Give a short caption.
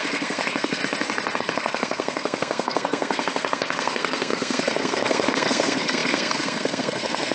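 Helicopter approaching.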